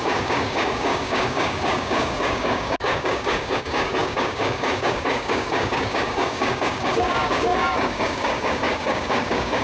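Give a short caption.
Steam locomotive working hard.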